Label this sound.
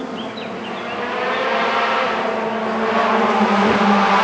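race car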